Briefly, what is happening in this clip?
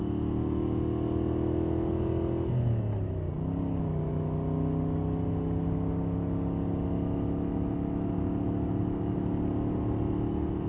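The air-cooled V-twin of a 1982 Moto Guzzi 850 Le Mans III, fitted with Lafranconi Riservato Competizioni exhausts and K&N cone filters, heard underway from a cloth-wrapped microphone in the rider's jacket pocket, with wind noise and valvetrain sound.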